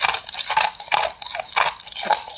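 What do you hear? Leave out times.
A person biting and chewing a clump of packed crushed ice: a rapid, unbroken run of crisp crunches.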